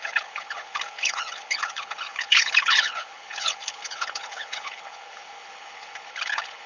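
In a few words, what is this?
marker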